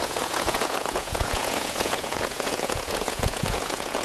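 Heavy rain falling steadily, a dense patter of drops heard from under a camping tarp, with a few dull low thuds about a second and a half and three and a half seconds in.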